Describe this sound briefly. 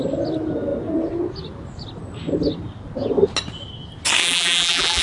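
Cubes of fat sizzling as they fry in a hot kazan, stirred with a metal skimmer that scrapes and clicks against the pan.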